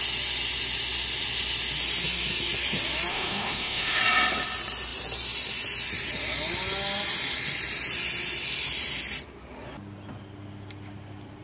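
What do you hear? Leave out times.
Gas soldering torch flame hissing loudly, turned up strong against the wind while heating copper pipe for tin soldering.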